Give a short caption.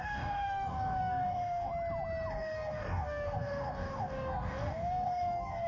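Fire apparatus sirens on an emergency response.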